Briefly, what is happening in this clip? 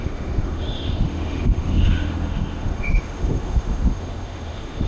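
Road traffic heard from a moving vehicle: engine and tyre noise, with wind rumbling on the microphone in uneven gusts.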